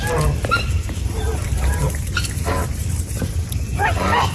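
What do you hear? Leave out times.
Geese giving short, soft honks off and on, faint and scattered.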